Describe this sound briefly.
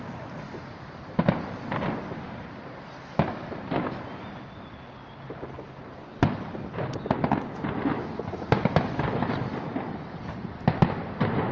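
Aerial fireworks shells bursting in a continuous barrage.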